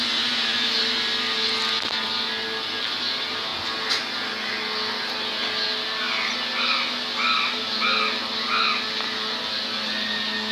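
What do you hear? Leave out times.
A steady low mechanical hum under a faint hiss.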